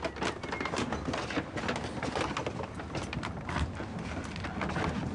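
Irregular light clicks, knocks and rustles of a person handling a paper shopping bag at a front door, over a faint steady low hum.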